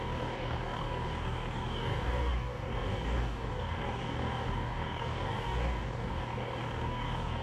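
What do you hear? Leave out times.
Linde H50D diesel forklift running, with a steady engine drone and whine that swells a few times.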